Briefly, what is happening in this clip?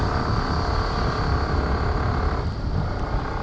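Aprilia scooter's engine running steadily while riding, under heavy wind rumble on the microphone.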